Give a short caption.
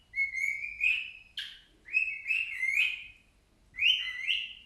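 Young grey cockatiel singing.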